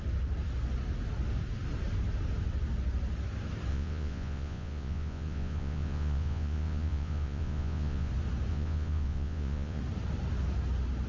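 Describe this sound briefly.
Lake passenger boat under way: a steady low engine rumble with water rushing past and wind buffeting the microphone.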